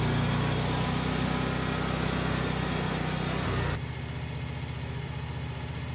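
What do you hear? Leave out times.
Small gasoline engine of a Frontier OS35 portable band sawmill running hard while the band blade cuts through a cedar log.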